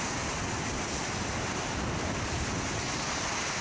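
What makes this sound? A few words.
ocean waves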